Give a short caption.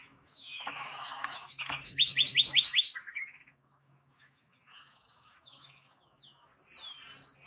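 House wren singing.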